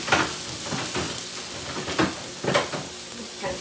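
Sliced bell peppers and onions sizzling in oil in a skillet as they are stirred, with several short scrapes of the utensil against the pan over a steady frying hiss.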